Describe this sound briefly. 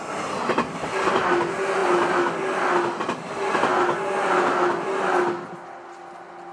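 A 115 series electric train passes at speed.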